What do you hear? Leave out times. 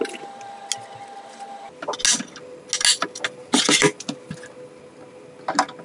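Light 3D-printed plastic airplane parts being handled and fitted together by hand: irregular clicks, taps and scraping of plastic on plastic, in clusters with short pauses.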